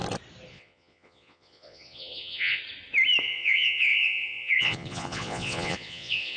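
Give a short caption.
Songbirds chirping and singing in quick, repeated phrases, with a few short bursts of noise between them.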